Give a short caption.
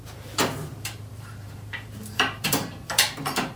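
Light clicks and taps of hands working the controls of a Toro 824 snowblower, setting the choke before a first start: about ten scattered, irregular clicks over a faint steady low hum.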